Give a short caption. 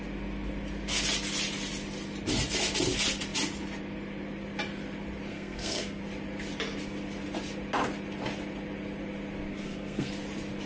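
Cooking-pot and utensil clatter: scattered knocks and clinks of a wooden spatula and pans at a frying pan.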